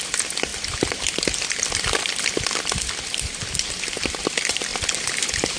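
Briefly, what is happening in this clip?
Rain falling, with many separate drops ticking irregularly against a surface over a steady hiss.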